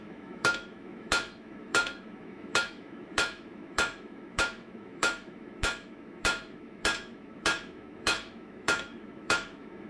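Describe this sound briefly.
Hand hammer blows on a red-hot bar of H13 steel stood on end on the anvil, upsetting it.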